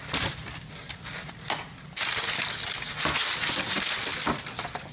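Tissue paper crinkling and rustling as a sneaker is pulled out of its cardboard shoebox. There are a few sharp clicks at first, and the rustling gets heavier and more crackly from about one and a half seconds in.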